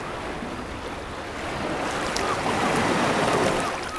Soundscapes > Nature
Sea. Seagulls. Light surf.
sea, seagull, waves